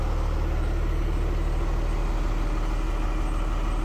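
Cummins X15 inline-six diesel of a 2022 Peterbilt 389 idling steadily.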